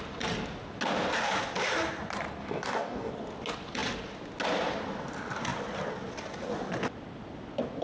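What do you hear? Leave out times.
Skateboard clacking and clattering on a metal stair handrail and steps during repeated tries at a rail trick: a string of sharp knocks.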